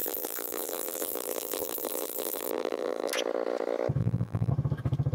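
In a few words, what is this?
ATV engine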